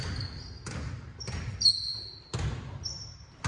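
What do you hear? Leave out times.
Basketball dribbled and bouncing on a hardwood gym floor, echoing in a large hall.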